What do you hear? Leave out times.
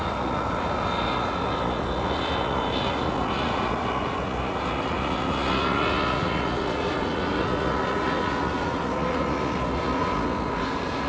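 Engine of a radio-controlled scale model P-51D Mustang in flight, a steady droning note with several overtones.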